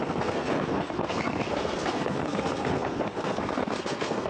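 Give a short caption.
Excursion train's passenger car rolling along the track, heard from an open window: a steady loud rumble of wheels on rail with frequent clicks and rattles.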